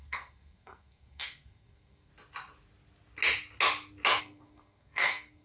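1983 Evergo Wattmaster ceiling fan starting up: a series of sharp, irregularly spaced clicks as the blades begin to turn, the loudest in the second half, with a faint steady motor hum coming in about halfway through.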